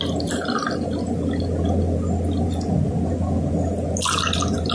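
Thick falsa sharbat poured from a jug into drinking glasses: faint pouring and dripping of liquid, with brief louder moments at the start and about four seconds in, over a steady low hum.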